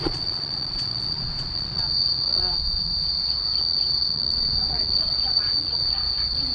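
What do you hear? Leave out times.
Loud, steady chorus of insects.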